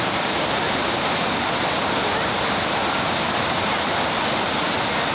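Steady, loud rushing noise of falling water.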